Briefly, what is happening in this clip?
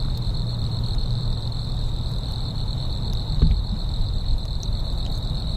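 A steady, high-pitched trilling chorus of insects over a low rumble.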